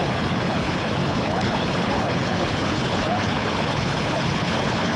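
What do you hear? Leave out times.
NZR Ja class 4-8-2 steam locomotive Ja 1275 and its carriages rolling slowly into the station, a steady low rumble and hiss.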